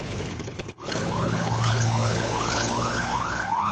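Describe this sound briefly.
Homemade half-round wooden hand plane shaving along a wooden strip, a steady rasping noise.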